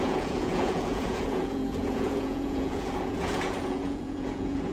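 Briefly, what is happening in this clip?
ADL Enviro 200 bus heard from inside the saloon: the engine and Voith automatic gearbox whine rising in pitch as the bus accelerates.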